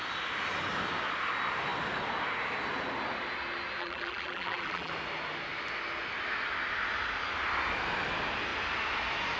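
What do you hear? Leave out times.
Boeing 767 jet engines running at low thrust while the airliner taxis: a steady rush with a thin high whine, swelling and shifting in tone a few times as the aircraft moves.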